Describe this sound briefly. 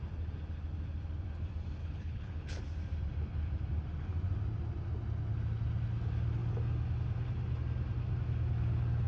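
Loaded dump truck's diesel engine running as it drives off with a load of rock.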